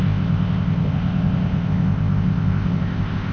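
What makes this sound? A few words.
UTV engine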